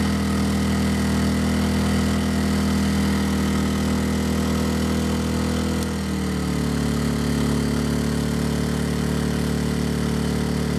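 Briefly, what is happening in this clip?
Westinghouse WH2400i inverter generator running steadily under the load of an RV rooftop air conditioner.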